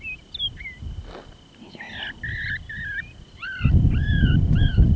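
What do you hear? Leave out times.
A run of short, high yelping calls that rise and fall in pitch, over a faint steady high tone.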